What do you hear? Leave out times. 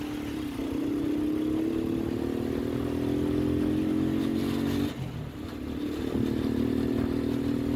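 Motorcycle tricycle engine running under way.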